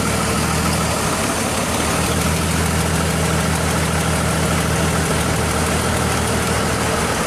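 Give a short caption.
2002 Chevrolet Trailblazer's 4.2-litre inline-six idling with a steady misfire, one cylinder dead from a failed ignition coil.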